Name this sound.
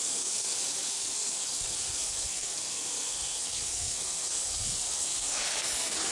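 outdoor ambience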